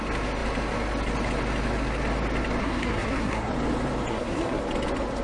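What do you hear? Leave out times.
SsangYong Korando KJ 4x4 engine running under way, heard from inside the cabin, its pitch shifting several times with throttle and road speed.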